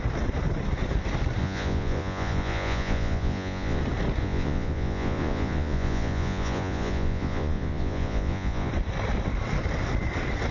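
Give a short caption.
Wooden roller coaster train running fast along its track: a steady low rumble with wind rushing over the microphone.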